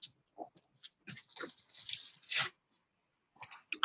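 Paper being pressed and rubbed onto an acrylic-painted gelli plate and peeled off. There is a crackly paper rustle lasting about a second in the middle, with scattered light clicks before and after it.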